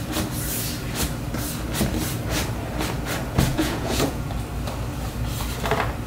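Hands rubbing and handling a cardboard MacBook Pro box, a run of short faint rustles and scrapes, then a longer scraping slide about six seconds in as the fitted lid comes off.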